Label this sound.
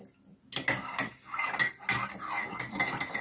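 spoon stirring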